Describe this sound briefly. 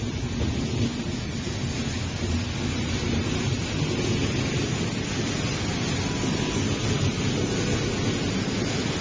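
Passenger coaches of an intercity train rolling past along a platform: a steady rumble of wheels on the rails.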